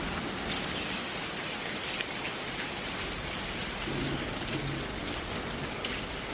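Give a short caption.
Steady rain falling on wet pavement and puddles, an even hiss dotted with the ticks of single drops.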